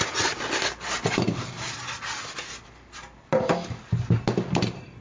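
Handling noise from a steel 1911 pistol being set down and shifted on a work mat. First comes a run of rubbing and scraping with small clicks, then several sharp clicks and light knocks in the second half.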